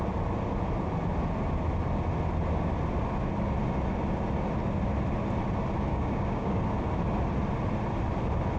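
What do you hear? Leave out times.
Inside the cabin of a Fiat Toro 2.0 turbodiesel pickup cruising at about 100 km/h.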